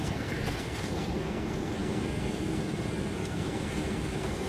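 Steady cabin rumble of a Boeing 777-200ER rolling out on the runway after touchdown: wheels and engines, with a faint steady whine over it.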